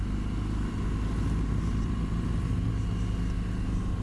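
BMW R1200GS liquid-cooled boxer-twin engine running steadily while the bike is ridden at an even pace.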